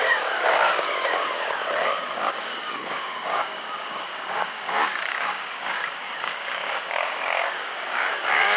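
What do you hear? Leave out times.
Trials motorcycle engine revved in repeated short throttle bursts, its pitch rising and falling, with a few sharp clicks among them.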